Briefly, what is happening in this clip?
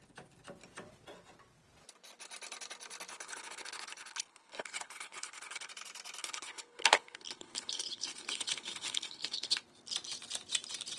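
Clicks and knocks of a car battery being seated in its tray and its J-hook hold-downs being refitted.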